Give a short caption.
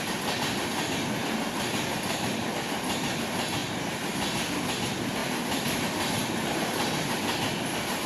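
Sealdah–New Delhi Rajdhani Express passing through a station at speed.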